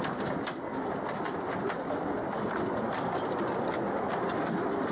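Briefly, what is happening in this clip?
Open passenger carriages of a 7¼-inch gauge miniature railway rolling past, their wheels clicking and clattering irregularly over the rail joints over a steady rumble.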